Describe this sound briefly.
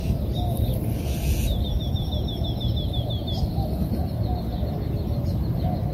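Birds calling.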